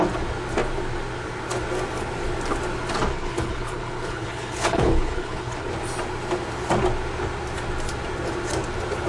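Hands handling a plastic RC car body and blue masking tape: scattered light clicks and knocks, with one louder knock about four and a half seconds in, over a faint steady low hum.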